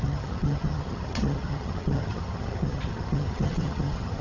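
Marker writing on a whiteboard: a run of short, soft strokes and taps, with one sharper click about one and a half seconds in, over a steady low hum.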